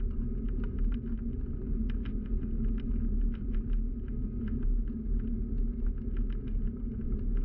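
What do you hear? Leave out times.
Scooter riding along a paved street: a steady low rumble and hum.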